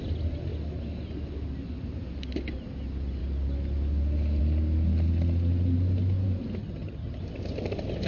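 Wind buffeting an outdoor microphone as a steady low rumble that eases about six and a half seconds in, with faint birdsong. Mountain bikes pass on the grass track near the start and near the end, with a few short clicks.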